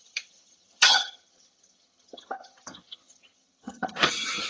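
Kitchen utensils and dishes clinking as a steak is plated: a sharp ringing clink about a second in, a few light taps, then a longer clattering rush near the end.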